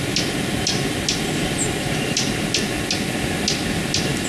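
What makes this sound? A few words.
outdoor ambience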